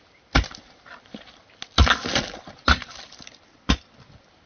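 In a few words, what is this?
pickaxe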